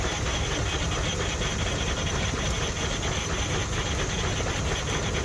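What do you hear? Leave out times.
Steam traction engine running steadily, driving a generator through a long flat belt: an even, continuous machine noise with no change in pace.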